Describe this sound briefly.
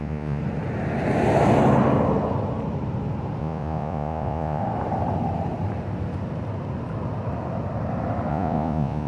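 Road traffic: a steady rumble with vehicles passing one after another, each swelling and fading.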